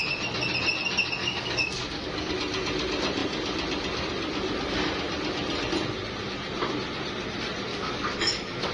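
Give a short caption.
Plastic injection moulding machine running steadily.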